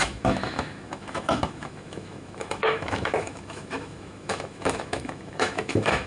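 Irregular sharp clicks and taps of a clear plastic packaging insert being handled, with trading cards pressed and slid against the plastic as they are worked loose.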